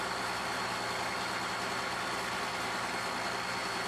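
Boat engine running steadily, with an even rushing noise over it.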